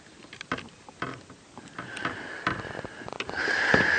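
Scattered light knocks and clicks from a small bass being handled in a kayak, then a steady hiss that swells for about a second near the end.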